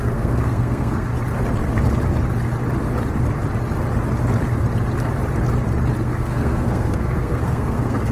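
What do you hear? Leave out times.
Dishwasher running a cycle: a steady rush of water spraying and sloshing inside the tub over a low motor hum.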